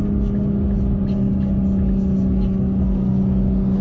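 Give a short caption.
Nissan GT-R R35's twin-turbo 3.8-litre V6 heard from inside the cabin, cruising at light throttle around 60 km/h with a steady drone that sags slightly in pitch as the car slows a little. Scattered faint clicks sound over it.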